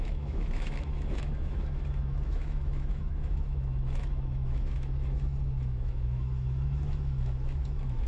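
Jeep Wrangler Unlimited engine running steadily under load as it crawls up a steep, rough dirt trail in four-high, its pitch dipping briefly near the end, with a few knocks and rattles over the rocks.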